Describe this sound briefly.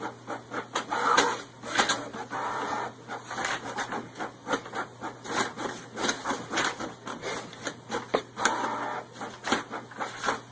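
Canon inkjet printer printing: the print head and paper feed run in quick irregular spurts of clicking and whirring, over a steady low hum.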